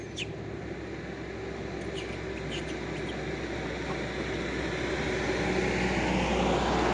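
A motor vehicle passing nearby: a steady rumble that slowly grows louder and peaks near the end.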